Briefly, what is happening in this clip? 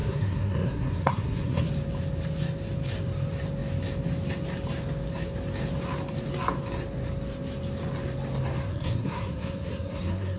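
A pestle being scraped and rubbed over a flat stone mortar (ulekan on cobek) as rujak sauce of ground peanuts is mashed by hand.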